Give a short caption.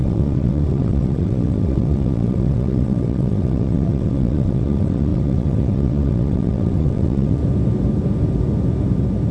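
Steady cabin noise of an Embraer 175 airliner in flight: the low roar of airflow and its two GE CF34 turbofan engines, heard from a window seat inside the cabin, with a faint steady whine running through it.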